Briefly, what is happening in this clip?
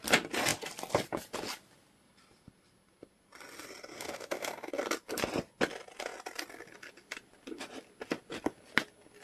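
Scissors snipping through a book page, with paper rustling and crinkling as the sheet is turned and handled. The sound is faint and comes in short, irregular spells.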